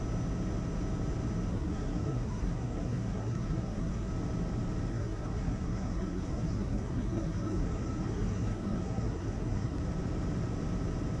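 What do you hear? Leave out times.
Helicopter in flight, heard from on board: a steady, loud rumble of rotor and engine with a constant whine running through it.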